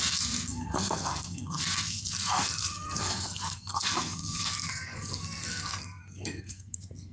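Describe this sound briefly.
Hand mixing raw chicken pieces with sliced onion, chillies and fresh coriander leaves in a wet spice marinade in a glass bowl.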